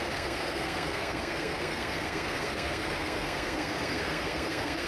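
River water flowing: a steady, even rush with no break.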